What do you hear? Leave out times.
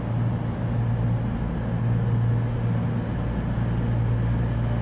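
A train running with a steady low hum that slowly grows louder.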